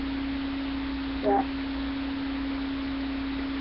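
A faint, steady hum at a single constant pitch, with one brief voice-like sound about one and a half seconds in.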